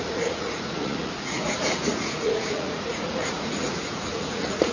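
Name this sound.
pencil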